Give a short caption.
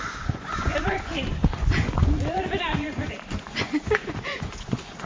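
A horse's hoofbeats on a dirt forest trail, a steady run of short clicks, with brief low rumbles now and then and short fragments of voices.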